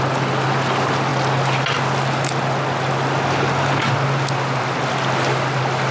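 Fast-flowing glacial water of the Copper River rushing steadily past the bank, over a steady low hum, with a few sharp knocks, the loudest about one and a half and three and a half seconds in.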